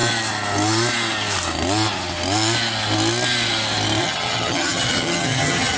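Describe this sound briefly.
Petrol brush cutter running hard.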